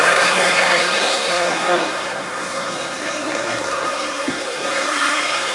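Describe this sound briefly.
Radio-controlled model boat's motor running with a steady buzz.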